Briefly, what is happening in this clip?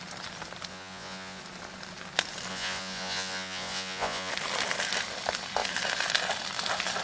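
A pot of broth boiling hard on a camp stove, with dense crackling and sizzling bubbles.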